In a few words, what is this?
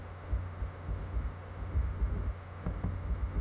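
keyboard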